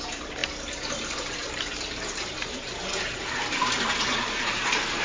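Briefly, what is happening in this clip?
Water running and splashing steadily into the fish tub of a home aquaponics system, from the grow bed's PVC drain pipe.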